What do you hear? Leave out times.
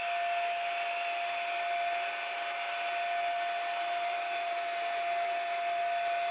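QOUTOO cordless stick vacuum running steadily, a constant motor whine over the rush of air, as its floor head is pushed over parquet.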